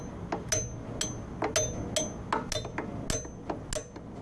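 Hammer tapping a hub cap wrench, about ten sharp strikes roughly two a second, each with a short high ring. The strikes are breaking loose a plastic oil bath hub cap on a Dexter trailer axle that was screwed on too tight to turn by hand.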